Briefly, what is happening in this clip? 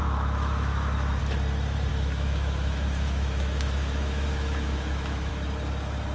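BMW Z4 sDrive35is twin-turbo straight-six idling steadily.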